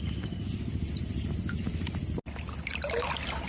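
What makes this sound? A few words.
wading in water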